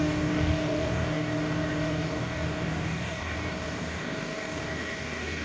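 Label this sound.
diesel engine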